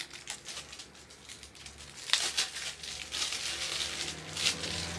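Plastic packaging crinkling and crackling in irregular rustles as it is handled and pulled off a small boxed microphone. A low steady hum rises in the background near the end.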